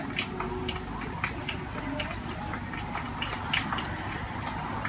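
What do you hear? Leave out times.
Rain dripping off the edge of a patio roof: frequent, irregular drops tapping over a steady hiss of falling rain.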